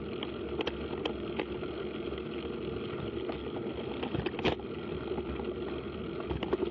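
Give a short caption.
Mountain bike rolling along a dirt track: steady rumble of tyres on the packed earth and gravel with wind, broken by scattered short clicks and knocks from the bike jolting over the surface.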